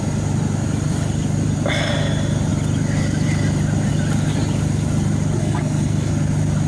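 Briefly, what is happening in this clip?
Steady low hum of a small motor.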